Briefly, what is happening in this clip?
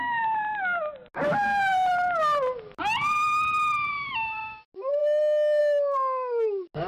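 Wolf howling.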